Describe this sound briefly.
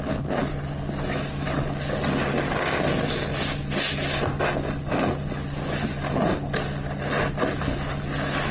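A soapy car wash sponge squeezed and kneaded by hand in a basin of foamy dishwashing-detergent water. It makes repeated wet squelches and squishes with crackling suds at irregular intervals, over a faint steady low hum.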